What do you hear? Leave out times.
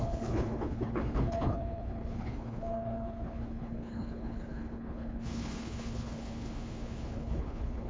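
Hankyu 8300 series electric train (later-batch Toyo GTO-VVVF cars) running, heard from inside the passenger car.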